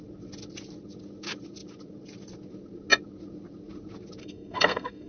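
Kitchen handling sounds over a steady low hum: a sharp click as a knife is set down on a plate, then a brief rustle and a knock as the plate is picked up off the counter.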